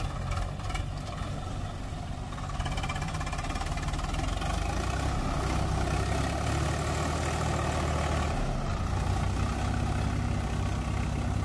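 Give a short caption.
Diesel engines of a JCB 3DX backhoe loader and a Swaraj 744XT farm tractor running at a loading site.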